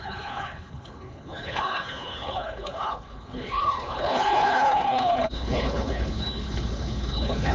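People's voices calling and shouting, with one long drawn-out call falling in pitch about four seconds in. About five and a half seconds in the sound changes abruptly, and a low steady rumble sits under the voices.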